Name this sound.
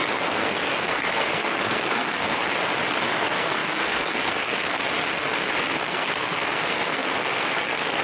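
rain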